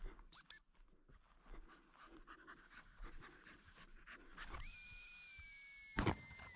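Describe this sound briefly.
Working cocker spaniel panting and moving through tussock grass.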